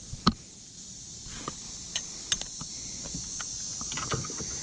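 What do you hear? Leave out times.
Kayak paddling: a dozen scattered sharp knocks and clicks of the paddle against the kayak, over a steady high hiss.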